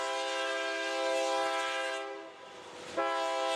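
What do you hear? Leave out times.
Union Pacific freight locomotive's air horn sounding for a grade crossing.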